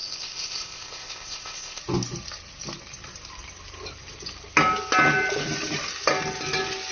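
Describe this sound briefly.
Garlic and sliced onions frying in oil in a metal pot, stirred with a metal spoon.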